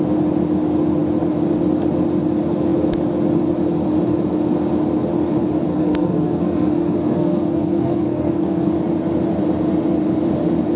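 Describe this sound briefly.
Cockpit noise of an MU-2 Marquise with one Garrett turboprop engine running at a steady whine while the left engine starts.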